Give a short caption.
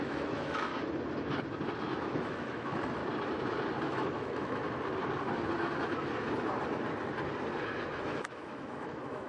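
Railroad tank cars of a freight train rolling past, steel wheels clacking over the rail joints in a steady run.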